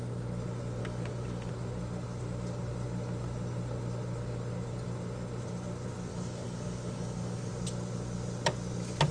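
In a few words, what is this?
machine hum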